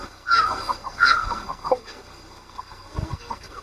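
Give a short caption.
Fowl calling: a few falling clucking calls early.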